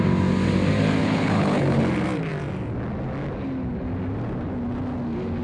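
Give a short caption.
Trophy truck's race engine revving up and down as the truck races by.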